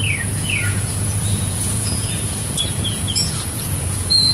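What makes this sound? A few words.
bird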